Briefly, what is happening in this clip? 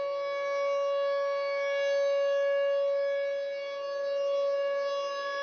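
Federal Enterprises Thunderbolt 1000 single-tone chopper siren sounding its steady alert tone, swelling and fading as the horn rotates.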